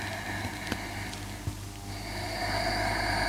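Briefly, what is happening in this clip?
A woman's slow, faint yoga breathing, ujjayi style.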